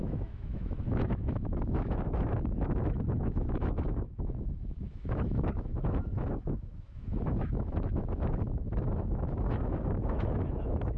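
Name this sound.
wind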